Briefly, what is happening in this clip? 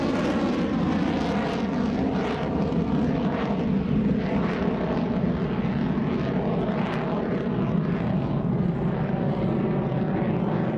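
F-35A Lightning II's single Pratt & Whitney F135 turbofan running in afterburner as the jet climbs steeply away: loud, steady jet noise with a slowly sweeping, phasing quality.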